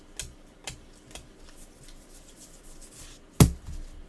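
Gloved hands handling trading cards and plastic card holders on a tabletop: a run of light clicks and taps, then one loud knock near the end.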